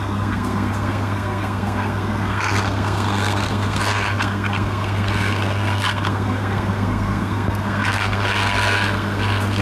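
Hot air rework station running: a steady low hum with a hiss of blown air, used to heat and lift chips off an iPhone logic board. The hiss swells briefly several times.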